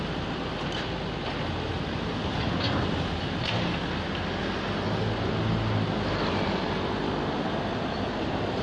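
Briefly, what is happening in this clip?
Komatsu PC78UU excavator's diesel engine running steadily under load while its bucket breaks down a masonry wall, with several knocks and scrapes of concrete and brick rubble coming down.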